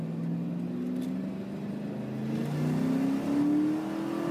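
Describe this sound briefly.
1997 Ford Mustang GT's 4.6-litre two-valve V8 with Flowmaster Super 44 exhaust pulling hard, its note climbing in pitch and dropping back at each gear change.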